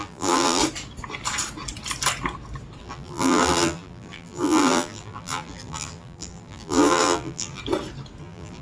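A person slurping jjamppong noodles (Korean spicy seafood noodle soup), four loud slurps a second or more apart, with softer chewing and lip-smacking in between.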